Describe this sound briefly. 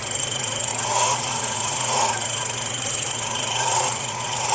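CNC Taig lathe running as it rough-turns an ivory workpiece between centres: a steady motor hum and whine.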